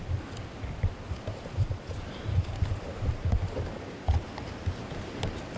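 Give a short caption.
Camera handling noise.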